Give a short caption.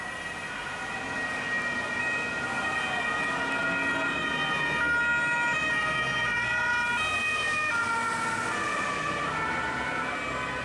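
Police sirens on an escort convoy.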